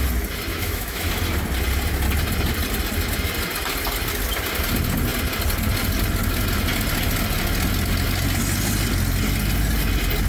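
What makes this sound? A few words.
buggy engine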